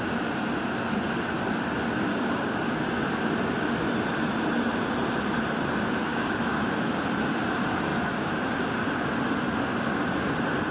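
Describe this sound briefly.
Gwangju Metro Line 1 subway train running at speed through a tunnel.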